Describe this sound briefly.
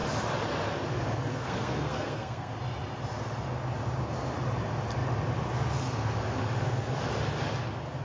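Steady machinery drone in a workshop, with a strong constant low hum under a noisy rush that swells slightly now and then.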